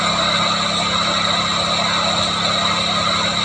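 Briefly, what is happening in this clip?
Hot air rework station blowing steadily: a constant rush of air with a steady hum.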